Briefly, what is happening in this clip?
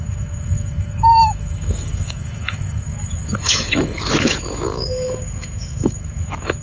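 Outdoor forest ambience: a steady, thin high whine over a low rumble.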